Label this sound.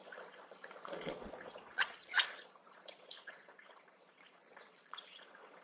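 bird bath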